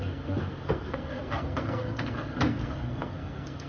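Kitchen clatter from cooking at a stove: scattered light knocks and clinks of pans and utensils, about half a dozen, over a low steady hum.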